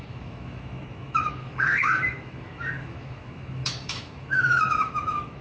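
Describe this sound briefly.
White-rumped shama singing in separate short phrases of clear gliding whistles and quick notes, with short pauses between them, over a steady low hum.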